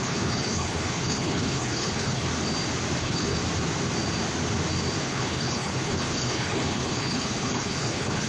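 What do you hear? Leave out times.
Steady rush of a jungle waterfall and rocky stream.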